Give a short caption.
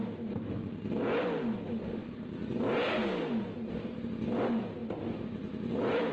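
Motorcycle engine breathing through an aftermarket slip-on exhaust silencer, revved in repeated blips while the bike stands still.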